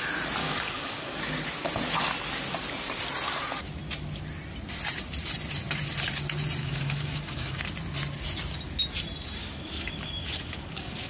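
Wet squishing of hands mixing marinated chicken pieces in a steel bowl, then, about four seconds in, sharp clicks and crackles as tongs move burning charcoal in a clay pot, over a low steady hum.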